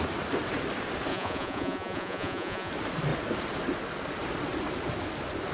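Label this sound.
water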